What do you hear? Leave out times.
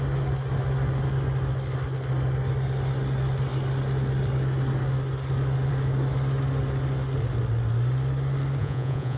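Snowmobile engine running steadily while towing snow tubes on a rope.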